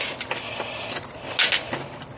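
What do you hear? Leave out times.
A ring of keys jangling and clinking in irregular bursts as a key is fitted and turned in a doorknob lock.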